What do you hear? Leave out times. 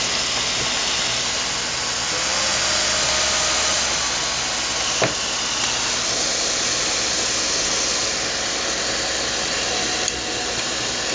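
A Thermaltake computer cooling fan running loud, a steady rushing whine with a few tones that shift slightly in pitch.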